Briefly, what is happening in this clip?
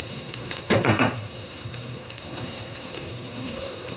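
Rohu fish pieces coated in a yogurt paste sizzling in hot oil in a kadai, with a metal spatula clicking and scraping against the pan.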